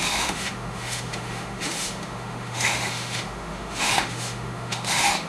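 Crafter's Companion double-sided tape runner drawn along a sheet of card in several short strokes, each a brief raspy zip.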